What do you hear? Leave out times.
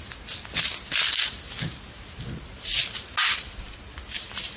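Small plastic bags of diamond-painting drills crinkling as they are handled, in a series of short rustles with quiet gaps between.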